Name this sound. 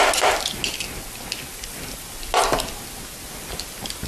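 vegetable peeler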